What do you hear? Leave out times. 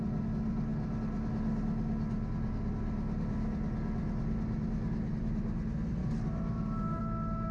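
Kubota B2650 tractor's three-cylinder diesel engine running steadily with its front snowblower rig.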